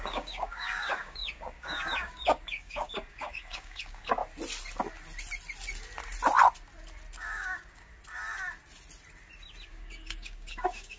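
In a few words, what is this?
chicken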